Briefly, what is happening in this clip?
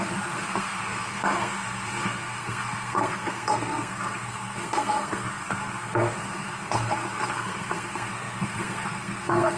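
Chicken pieces sizzling in a frying pan, with a metal spatula stirring them.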